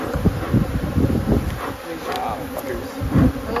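Honeybees buzzing around an opened hive, with irregular low thumps and bumps throughout.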